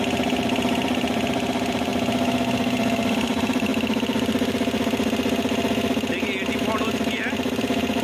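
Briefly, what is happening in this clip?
Elgi 5 hp reciprocating air compressor running steadily under load: the electric motor drives the twin-cylinder pump by belt, with a fast even pulsing hum, as it pumps up its receiver tank.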